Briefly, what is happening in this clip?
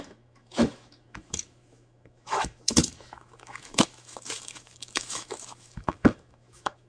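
Clear plastic shrink wrap being torn and crinkled off a cardboard hockey card box, with many sharp clicks and small knocks as the box is turned in the hands. A faint steady hum lies underneath.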